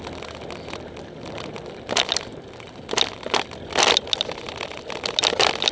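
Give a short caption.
Mountain bike rolling downhill over gravel and rocky dirt, its tyres crunching and the bike rattling in quick clatters over the bumps.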